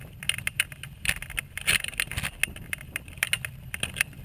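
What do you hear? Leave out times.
Wheelchair rolling along a path: a steady low rumble of the wheels with frequent irregular crackles and clicks.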